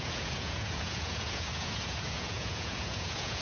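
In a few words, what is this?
wind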